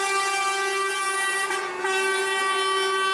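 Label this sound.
air horn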